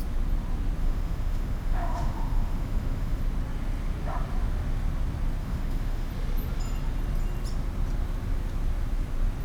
I made this recording on September 9th, 2021, at 8:17 p.m.
I used a Tascam DR-05X with its built-in microphones and a Tascam WS-11 windshield.
Original Recording:
Type: Stereo
En el Parque de Panorama.
Esta grabación la hice el 9 de septiembre de 2021 a las 20:17 horas.